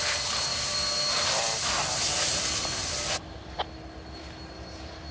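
A loud steady rushing hiss that cuts off abruptly about three seconds in, giving way to a quieter steady drone of locomotives idling, with a low hum and a single sharp click.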